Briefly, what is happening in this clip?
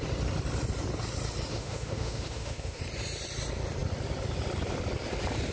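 An engine running steadily, a loud low rumble, with a rushing noise over it.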